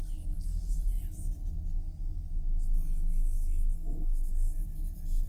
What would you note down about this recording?
one of thick metallic cables holding TV tower. contact microphone recording. to my surprise I've discovered not only hum and creak of the cable, but also some radio...